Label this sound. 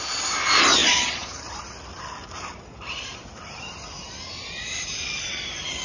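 RC car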